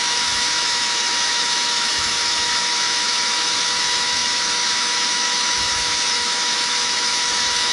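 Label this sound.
power drill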